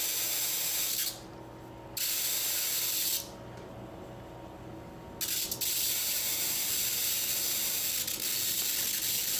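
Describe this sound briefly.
High-voltage spark gap firing continuously, a loud harsh crackling buzz of rapid repeated discharges as air flow and a magnetic field blow the arc out and it re-strikes.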